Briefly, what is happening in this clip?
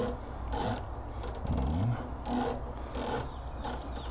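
Riflescope turret being turned by hand.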